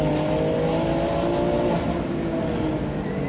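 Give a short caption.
Heavily tuned BMW M2 Competition's twin-turbo S55 inline-six accelerating hard under boost, heard from inside the cabin.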